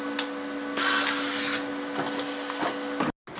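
Electric welder tacking a small steel tab inside a car door: a steady hum from the welder with clicks and two stretches of crackling arc noise, sputtering because of a bad ground. It cuts off abruptly near the end.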